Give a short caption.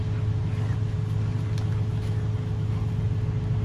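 Steady low mechanical hum with a constant higher tone over it, unchanging throughout.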